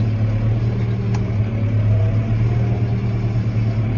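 Tractor engine running steadily under way, heard from inside the cab as a constant low drone, with a single light click about one and a half seconds in.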